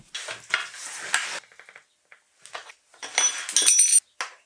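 Metal hand tools clinking and clattering in several bouts, the busiest a little past the middle with a bright metallic ring, and a sharp click near the end: a wrench being handled at a chainsaw to adjust the chain tension.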